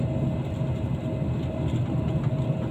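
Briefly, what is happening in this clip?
Steady low rumble of a moving passenger vehicle heard from inside.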